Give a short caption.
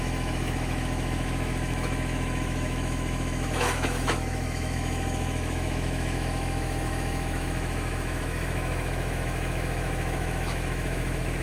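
Mahindra 1626 compact tractor's diesel engine idling steadily, with a few sharp knocks over it.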